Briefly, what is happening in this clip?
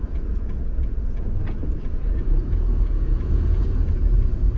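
Car driving slowly, heard from inside the cabin: a steady low rumble of engine and road noise.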